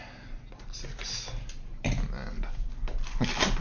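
A trading card box being cut open with a folding knife and its packaging handled: scattered scrapes, rustles and light taps, getting busier with a cluster of sharper clicks about three and a half seconds in.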